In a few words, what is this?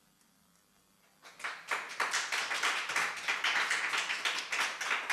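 applause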